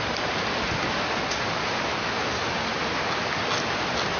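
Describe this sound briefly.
Steady rain hiss with scattered sharp little clicks.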